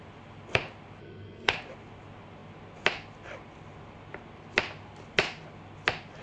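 A kitchen knife chopping through cucumber onto a plastic cutting board: six sharp, separate chops at an uneven pace, with a low steady hum underneath.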